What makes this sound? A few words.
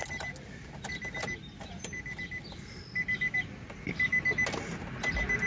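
car chime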